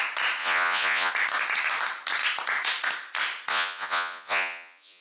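A small group of people applauding, a dense patter of hand claps that thins out and dies away about four and a half seconds in, with a couple of last single claps near the end.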